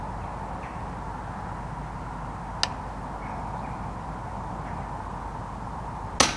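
Daystate Huntsman Safari PCP air rifle firing once, a sharp crack near the end, followed a fifth of a second later by a second, quieter crack. A single faint click comes about three seconds in.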